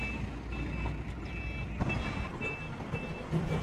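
Truck reversing beeper sounding in short, even beeps about twice a second over a diesel engine running, the sign that reverse gear is engaged.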